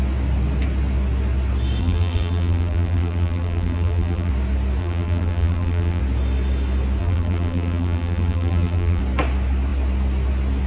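A steady low electric motor hum, with a few sharp clicks from the metal nail tools.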